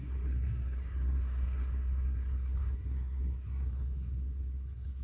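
Domestic cat in labour purring: a low, steady, continuous rumble.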